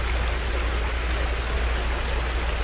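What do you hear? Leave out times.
Steady hiss of outdoor water noise with a constant low rumble underneath, and a few faint scattered ticks.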